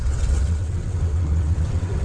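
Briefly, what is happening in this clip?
Fuel-injected 427 big-block Chevrolet V8 of a 1969 Chevrolet dump truck running under way in first gear, a steady low rumble with scattered clicks and rattles.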